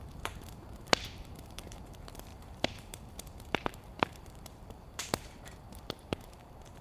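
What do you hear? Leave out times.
Campfire crackling, with irregular sharp pops from the burning wood.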